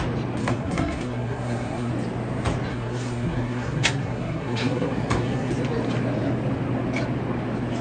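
Hall ambience around a chess board: a steady low hum with faint murmur of onlookers, broken by a few sharp clicks, the strongest about three and a half seconds in.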